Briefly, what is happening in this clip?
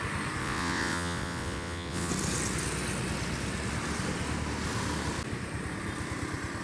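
Road traffic passing.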